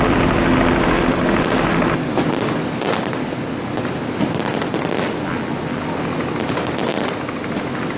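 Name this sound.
bangs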